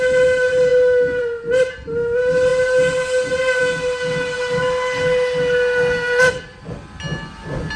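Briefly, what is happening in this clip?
Steam locomotive whistle blown in three blasts, the last the longest.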